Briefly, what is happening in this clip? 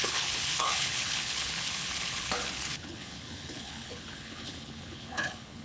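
Spiced shelled oysters frying in a metal wok, a steady sizzle, while a metal spatula stirs and scrapes against the pan with occasional clinks.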